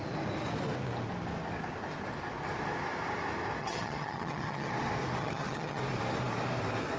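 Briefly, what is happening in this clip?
A Freightliner FLD tractor's Cummins N14 inline-six diesel running at low revs as the truck manoeuvres slowly, with a steady whine over the engine note. A few brief sharp noises come through.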